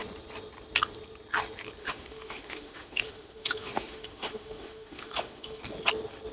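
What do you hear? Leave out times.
Close-up eating sounds: chewing and crunching with many sharp mouth clicks and smacks, over a steady low hum.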